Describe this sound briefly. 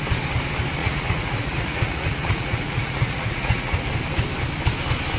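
Sawmill bandsaw machinery running steadily without cutting, a continuous mechanical drone with a regular pulsing beat.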